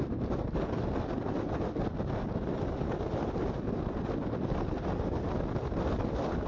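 Airbus A321neo's twin turbofan engines at takeoff thrust as the airliner rolls away down the runway: a loud, steady rumble, with jet blast buffeting the microphone.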